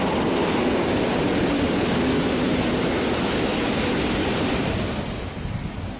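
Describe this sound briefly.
An EN57 electric multiple unit runs close past a platform, with a loud, steady rumble of wheels on the rails.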